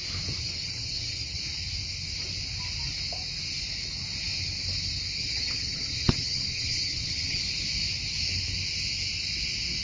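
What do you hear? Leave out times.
Steady, high-pitched drone of an insect chorus, with a couple of faint clicks.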